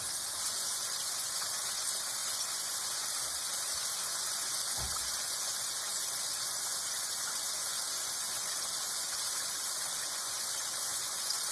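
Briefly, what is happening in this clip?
Chicken pieces deep-frying in hot oil in a pan: a steady sizzle and crackle of bubbling oil. A few brief low thumps cut through it.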